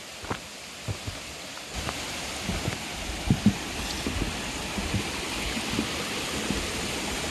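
Mountain stream rushing, growing louder about one and a half seconds in and then running steadily, with a few soft thumps.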